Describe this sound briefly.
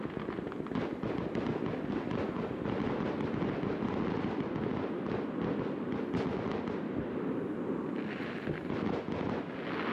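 Fireworks display.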